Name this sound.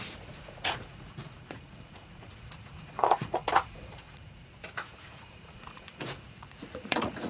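handling noise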